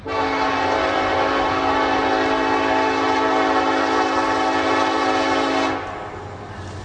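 Norfolk Southern freight locomotive's air horn blowing one long, steady chord of about six seconds, then breaking off just before the next blast starts at the very end. A low train rumble runs underneath.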